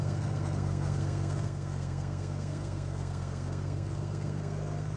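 Deutz-Fahr Agrolux 70 tractor engine running steadily under load, driving a rotary tiller that is working the soil.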